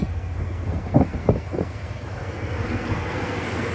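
Wind buffeting the microphone, a steady rushing over a low rumble. A sharp knock right at the start and a few softer knocks about a second later stand out over it.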